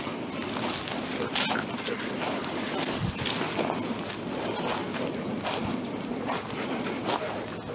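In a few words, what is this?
footsteps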